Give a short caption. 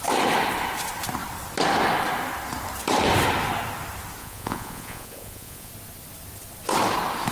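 Tennis ball struck back and forth with racquets in an indoor tennis hall.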